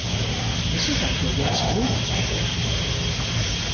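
Steady machine-room ambience of industrial fans running in a large factory hall: a constant low hum under a steady high-pitched hiss.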